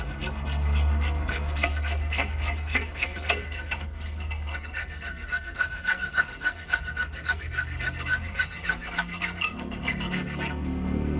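Hand file rasping in quick, repeated strokes against a small metal piece being shaped into a clutch cable's barrel end, with a steady low hum underneath.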